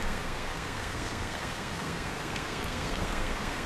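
Steady hiss of the recording's background noise, with no other distinct sound.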